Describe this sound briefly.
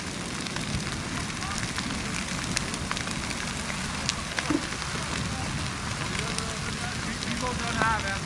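Large brushwood bonfire burning.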